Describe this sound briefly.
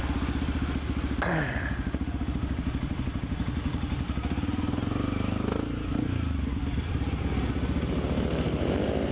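Yamaha WR155 single-cylinder engine running through an RSS aftermarket exhaust while riding in traffic, its rapid exhaust pulse rising and falling with the throttle.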